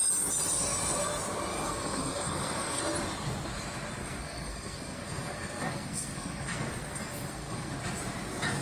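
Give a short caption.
Freight train of autorack cars rolling past a grade crossing, with a steady rumble of wheels on rail.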